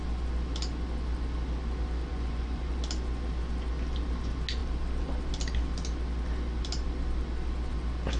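Sparse light clicks, about eight spread irregularly over several seconds, above a steady low hum.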